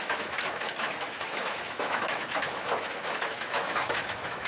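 Heavy falling snow and ice pattering steadily on a corrugated metal roof: a dense, even hiss of countless fine ticks.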